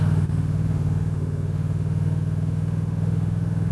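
Yamaha FZ-07's parallel-twin engine running at a steady low speed while the motorcycle is ridden, with little change in pitch.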